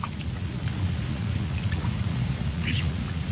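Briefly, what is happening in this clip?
Steady low wind rumble on the microphone at an open waterside.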